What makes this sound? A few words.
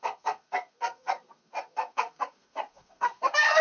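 chicken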